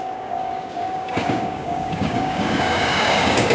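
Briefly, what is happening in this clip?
Narita Express electric train (E259 series) passing close by at a level crossing.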